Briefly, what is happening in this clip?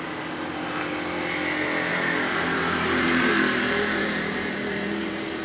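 A motor vehicle's engine passing by.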